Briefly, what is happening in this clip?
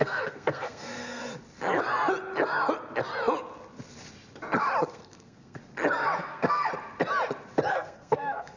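A man coughing in several harsh fits, each a quick run of coughs with short breaks between the fits.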